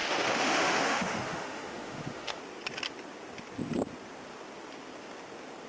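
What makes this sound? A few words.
rifle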